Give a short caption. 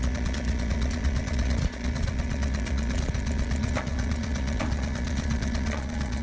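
Air compressor running steadily with a low hum while a crusher's punch is forced through a desktop hard drive.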